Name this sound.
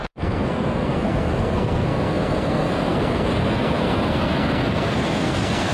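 rushing noise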